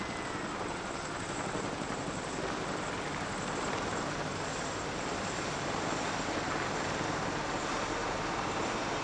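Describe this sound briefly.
Formation of military helicopters flying overhead: a CH-47 Chinook tandem-rotor helicopter slinging a large flag, with two escort helicopters.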